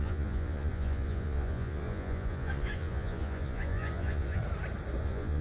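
Mallard ducklings peeping: short high cheeps in quick clusters about three and four seconds in, over a steady low rumble.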